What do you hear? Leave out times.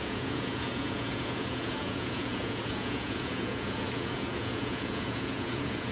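Thin steak slices sizzling steadily in a hot stainless steel pan, with a few light clicks of metal tongs turning the meat.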